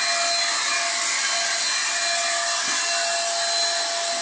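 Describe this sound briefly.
Handheld electric paint spray gun running steadily, a constant motor whine with the hiss of paint being sprayed, without a break.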